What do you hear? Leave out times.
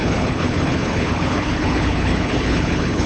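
Steady, loud drone of ship's engine-room machinery running.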